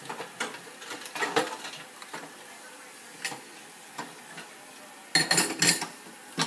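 Kitchen tap running water into a drinking glass, with scattered clinks and knocks of the glass against the sink and dishes; a louder clatter comes about five and a half seconds in.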